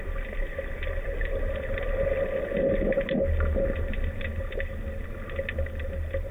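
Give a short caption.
Muffled underwater sound picked up by a diver's camera: a low rumble and a faint steady hum.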